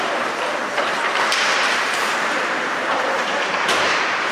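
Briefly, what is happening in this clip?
Ice hockey play: a steady hiss of skates scraping the ice, broken a handful of times by sharp clacks of sticks and puck.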